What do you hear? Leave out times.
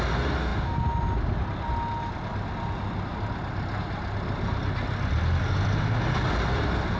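Diesel engines of construction machines, a backhoe loader and a telehandler, running and revving, the engine pitch rising several times as they work. A reversing alarm beeps in short runs of a few beeps at intervals.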